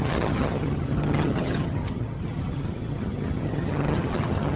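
Blast wave of the Beirut port ammonium-nitrate explosion reaching the phone: a sudden loud boom that carries on as a continuing rumble, buffeting the microphone, with scattered cracks.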